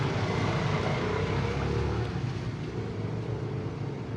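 Pot of jackfruit-in-coconut-milk stew boiling hard under its lid: a steady low rumble with bubbling hiss, easing slightly in the second half.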